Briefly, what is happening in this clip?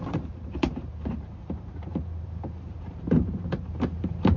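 Plastic clicks and knocks of a new flush water pump being worked back into its housing in a Thetford cassette RV toilet.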